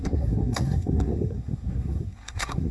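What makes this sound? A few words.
rifle action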